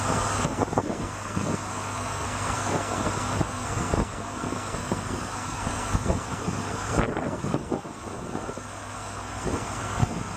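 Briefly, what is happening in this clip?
Volvo truck engine running steadily to drive the Hiab 435K crane's hydraulics while the boom is raised and extended. The sound shifts and dips a few times as the crane is worked, with scattered short knocks.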